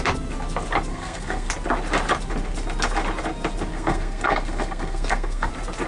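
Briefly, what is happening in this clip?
Parts of a Mainstays office chair clicking and knocking as the backrest and its ribbed post are handled and worked into place: irregular sharp clicks, a few louder knocks among them.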